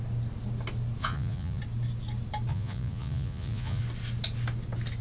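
Small metal valve parts of an air-compressor valve cartridge clicking lightly as they are fitted together by hand, with a few clicks about a second in and again near the end, over a steady low hum.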